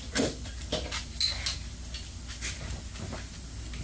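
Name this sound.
sockets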